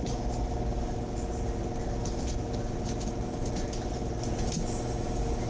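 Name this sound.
cat paws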